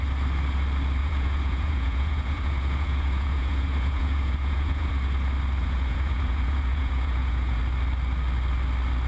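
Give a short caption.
A Yak-52's nine-cylinder M-14P radial engine and propeller run in level flight, heard inside the closed cockpit as a loud, steady low drone with rushing airflow over it.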